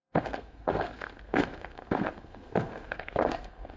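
Footsteps: a run of about seven evenly spaced steps, a little under two a second.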